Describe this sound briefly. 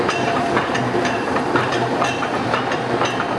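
Six-strand D-type rope making machine running at speed: a steady, dense metallic clatter with rapid, irregular clicks and knocks.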